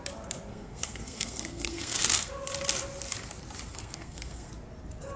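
Foil wrapper crinkling and rustling as fried chicken is shaken out of it into a steel dog bowl, loudest about two seconds in. A short, steady high whine sounds three times: at the start, about two and a half seconds in and near the end.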